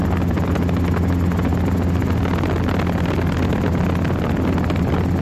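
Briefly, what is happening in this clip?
Helicopter heard from inside the cabin in flight: a steady low drone from the rotor and engine.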